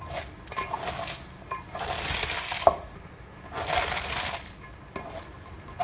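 Bare hands squeezing and kneading salted shredded cabbage in a stainless steel bowl: wet crunching and rustling in repeated swells, with one sharp click about two and a half seconds in. The cabbage is being massaged firmly with salt to soften it.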